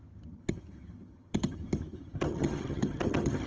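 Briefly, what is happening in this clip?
A "Chaos" 100-shot consumer firework cake firing: a rapid string of sharp launches and bangs over a crackling hiss. It comes in volleys with brief lulls between them.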